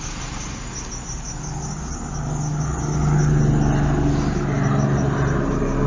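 Crickets chirping steadily in a night ambience. A low, held drone swells in about halfway through.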